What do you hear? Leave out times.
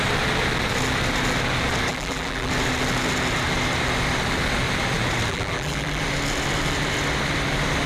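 Yamaha FZ1 motorcycle's inline-four engine running while riding.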